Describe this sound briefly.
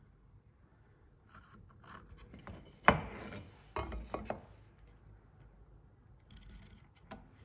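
Pencil scratching marking lines along a try square on a piece of timber, with the square and wood shifted on a wooden bench in short rubbing bursts.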